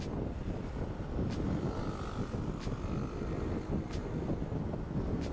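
Motorcycle being ridden along a road: wind rushing over the microphone, with the engine and tyre noise running steadily underneath.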